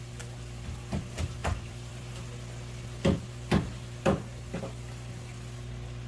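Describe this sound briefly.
Knife work on a cutting board as a rock bream is filleted.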